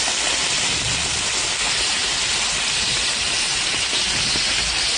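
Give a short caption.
Steak sizzling on a hot grill pan: a loud, steady hiss.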